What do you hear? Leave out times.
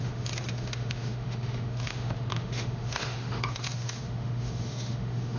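A small metal tool scraping, scratching and clicking along a CNC-routed groove in a plastic-like sheet, prying at a bezel that the router did not cut all the way through, over a steady low hum.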